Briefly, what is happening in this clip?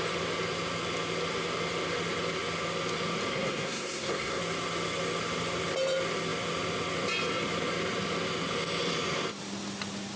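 Drill press motor running steadily while its bit drills out the rivets that hold the worn friction lining to a truck clutch disc, with a few short metallic clicks.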